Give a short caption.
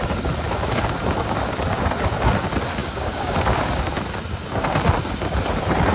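Strong gusty wind buffeting the microphone: a deep rumble with a steady rushing hiss over it, swelling and easing from moment to moment.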